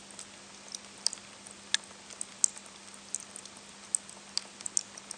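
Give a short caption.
Small tabletop fountain running: two thin water jets falling onto pebbles and water in a resin basin, making irregular drips and plinks over a steady low hum of its electric pump.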